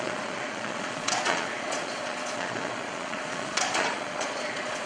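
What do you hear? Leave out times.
HP LaserJet M436nda laser copier running a multi-copy job.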